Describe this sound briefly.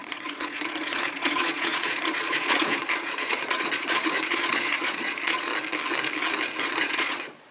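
Hand-cranked egg beater drill boring pilot holes for nails into the birdhouse's wooden roof board.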